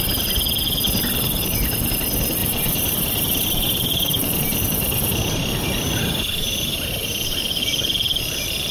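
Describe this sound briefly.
Night ambience picked up by a trail camera and played sped up fourfold: repeating high chirps in an even rhythm throughout.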